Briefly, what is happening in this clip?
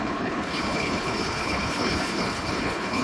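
Steady blowing noise like a small fan or blower running.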